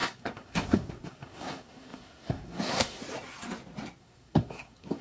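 Cardboard box being opened by hand: a short zip at the start as the tape is slit, then the cardboard scraping and rubbing as it is pulled open, with a knock about four and a half seconds in.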